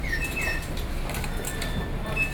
After getting off from the platform go through the underpass railway station, Sony PCM D50 + Soundman OKM II